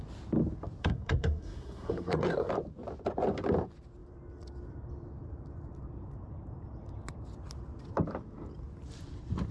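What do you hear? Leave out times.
Fishing tackle being handled in a kayak as a soft-plastic lure is changed: three spells of rustling, clicking and scraping, with quieter gaps between them.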